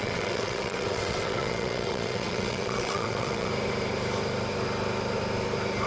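Portable generator engine running at a steady speed, a constant low drone with no change in pitch.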